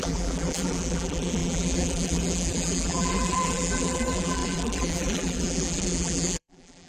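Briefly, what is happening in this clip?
Steady outdoor din of rain and city traffic.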